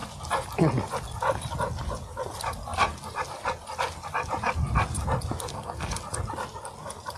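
American Staffordshire Terrier panting in quick, even breaths while walking on the leash.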